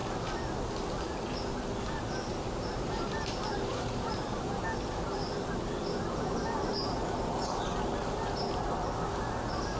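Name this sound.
chirp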